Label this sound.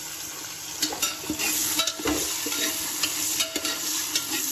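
frying onions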